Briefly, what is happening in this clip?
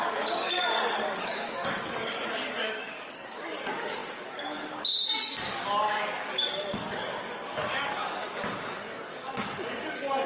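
Basketball game in a large echoing gym: the ball bouncing on the hardwood court, with short high sneaker squeaks and players and spectators talking and shouting throughout.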